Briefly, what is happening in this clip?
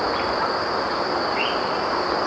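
Evening outdoor nature ambience fading in: insects trilling steadily on one high note, with a few short bird chirps over a soft steady hiss.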